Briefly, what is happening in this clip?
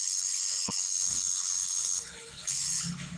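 Electric tattoo machine running with a steady high-pitched whine.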